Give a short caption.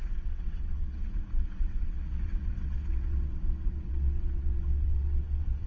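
Mitsubishi Pajero Sport's engine running at low revs while crawling over a rough dirt track, its pitch rising and falling gently, under a heavy low rumble of wind buffeting the microphone.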